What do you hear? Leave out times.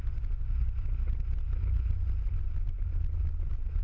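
A Ford Mustang Boss 302's V8 engine and its tyres on a wet track, heard from inside the cabin at speed. It makes a steady low drone with no clear rise or fall in revs.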